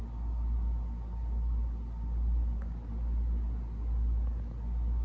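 A loud, steady low rumble that swells and eases gently, with a faint thin hum above it.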